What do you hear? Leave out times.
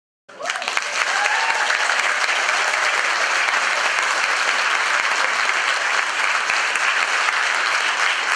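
Large audience applauding after an orchestral concert.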